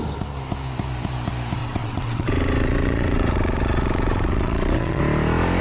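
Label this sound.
motorcycle engine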